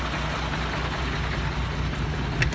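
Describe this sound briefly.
A MAN TGS 32.360 concrete mixer truck's straight-six diesel engine idling steadily, a low rumble.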